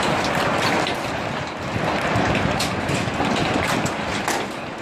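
Heavy hail of large stones falling: a dense steady roar with many sharp, irregular clacks of single hailstones striking.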